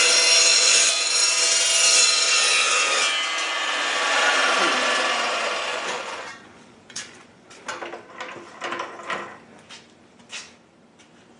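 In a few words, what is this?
chop saw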